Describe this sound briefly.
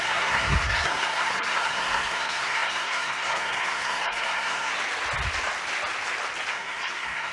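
Large audience applauding.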